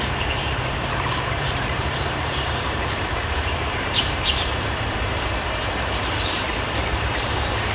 組合屋生態池, 埔里鎮桃米里 - Ecological pool
Cicadas cry, Frogs chirping, Bird sounds
Zoom H2n MS+XY